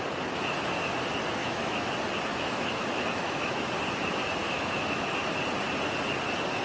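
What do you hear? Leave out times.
Heavy typhoon rain pouring steadily, with a dense frog chorus calling over it as a continuous high-pitched din.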